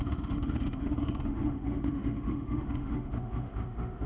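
Pontiac G8 GT's 403-cubic-inch V8, with a custom cam, long-tube headers and Corsa mufflers, idling with a steady exhaust rumble.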